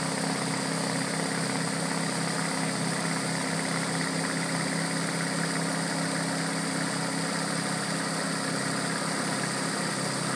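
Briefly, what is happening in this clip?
Pressure washer engine running steadily under the loud hiss of water jets from a rotary surface cleaner scrubbing clay roof tiles.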